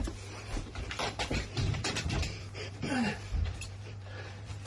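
Scattered knocks, bumps and clicks of a person clambering onto the top of a white box-shaped appliance, with a sharp knock about a second in and smaller ones after, over a low steady hum.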